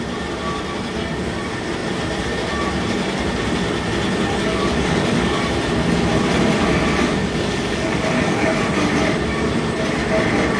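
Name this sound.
band saw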